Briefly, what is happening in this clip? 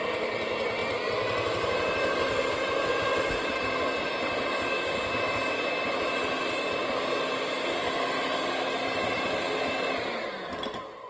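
A few knocks and clinks of bowls being handled.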